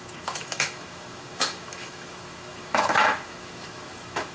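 Small plastic takeout sauce cup being handled and its lid pried open: a few light plastic clicks and taps, with one louder crackle about three seconds in.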